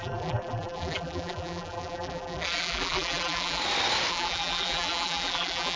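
Black & Decker CCS818 18-volt cordless chainsaw running and cutting through a small log, starting abruptly about two and a half seconds in. Its electric motor whine wavers, dipping in pitch and recovering as the chain bites into the wood under load.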